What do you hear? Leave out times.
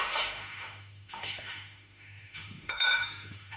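Kitchen spoons knocking and scraping against a small ceramic bowl as tomato paste is spooned in.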